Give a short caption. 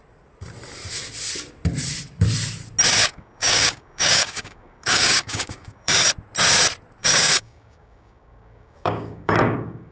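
Hands handling and rubbing a paper template against a plywood board: paper rustling and scraping.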